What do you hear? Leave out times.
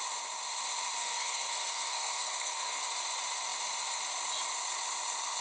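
A steady high hiss.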